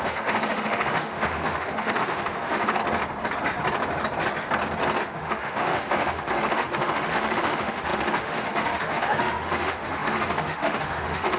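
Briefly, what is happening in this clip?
Roller coaster train being pulled up its chain lift hill: a steady, rapid mechanical clatter of the lift chain and the ratcheting anti-rollback.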